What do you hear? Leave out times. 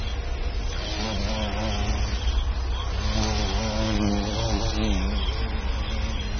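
Steady, high-pitched buzzing of insects.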